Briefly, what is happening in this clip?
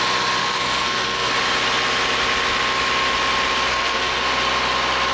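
Bridge inspection truck's engine idling steadily, with a thin steady whine over it.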